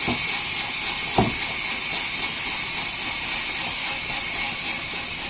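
Sawmill band saw running steadily through a neem log, a continuous high hiss of blade cutting wood. A single sharp knock comes about one and a half seconds in.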